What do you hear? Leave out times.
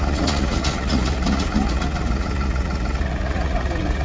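Powertrac tractor's diesel engine idling steadily.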